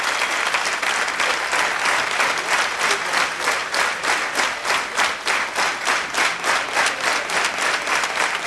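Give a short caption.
Audience applauding at length.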